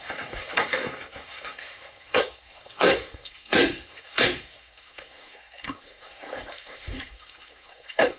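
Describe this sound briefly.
Machete chopping into green bamboo poles.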